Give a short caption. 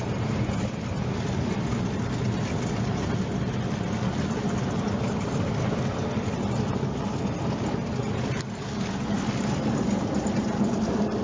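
Cessna 172's piston engine and propeller droning steadily in flight, heard inside the cabin.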